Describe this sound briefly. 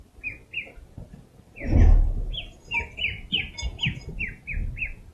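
Domestic ducklings peeping faintly.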